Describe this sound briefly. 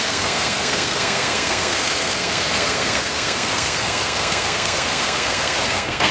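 Heavy rain pouring steadily onto bare earth, puddles and leaves: a dense, even hiss.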